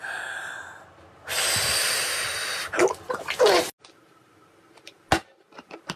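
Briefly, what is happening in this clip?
Hissy, splashy bursts of noise like liquid being slurped and blown out of the mouth.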